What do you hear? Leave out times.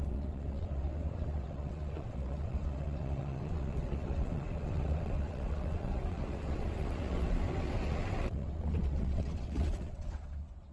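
Mercedes-Benz 1626 coach travelling at speed.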